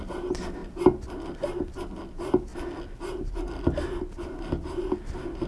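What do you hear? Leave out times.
Plastic 3:1 metering pump on a can of epoxy resin being worked in gentle short strokes to prime it.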